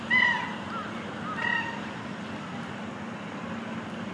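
Two short, high-pitched chimpanzee calls, about a second and a half apart, over a steady low hum.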